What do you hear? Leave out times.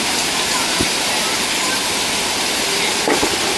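Steady outdoor hiss with a few faint short clicks scattered through it.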